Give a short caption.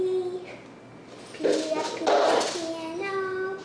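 A young girl singing a wordless tune in held notes.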